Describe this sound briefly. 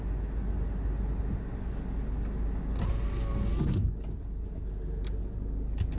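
Car cabin sound while driving: a steady low rumble of engine and tyres that slowly fades as the car slows.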